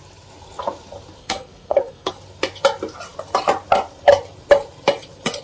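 A steel bowl clinking and scraping against a metal cooking pot as a thick paste is emptied out of it. The short, irregular metal clinks start about a second in, coming two to four a second.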